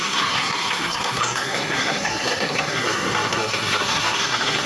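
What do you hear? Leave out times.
Komatsu D31PX bulldozer's diesel engine running steadily under working load, with its level easing off briefly a few times.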